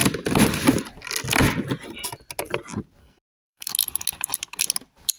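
Cardboard of an advent calendar door and a small cellophane bag crackling and rustling as the bagged toy is worked out of its compartment. After a short break, more crinkling of the bag, with a sharp tick near the end.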